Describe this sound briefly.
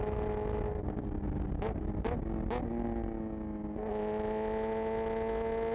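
Kawasaki Ninja 1000SX inline-four engine running hard at highway speed with wind noise.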